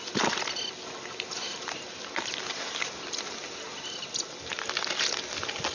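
Scattered wet clicks and crackles of small fish being handled in mud, with one sharp click about two seconds in, then denser crackling as fish drop into a plastic bucket and flop against the other fish.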